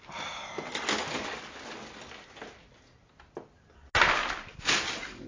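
Paper and cardboard packing rustling as a glass shelf is worked out of its upright box, then about four seconds in a sudden loud crash as an IKEA Detolf glass shelf slides down inside the box and shatters.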